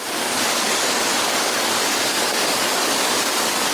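Steady rushing and splashing of water from a spa pool's hydromassage jets and cascade spout, fading in at the start.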